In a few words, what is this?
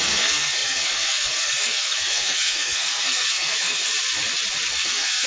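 hiss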